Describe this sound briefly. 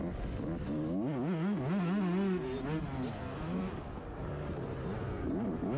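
Yamaha YZ125 two-stroke single-cylinder engine heard onboard under race throttle.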